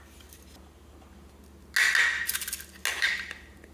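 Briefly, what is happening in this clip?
Plastic makeup palettes and cases being handled, clicked and pried open.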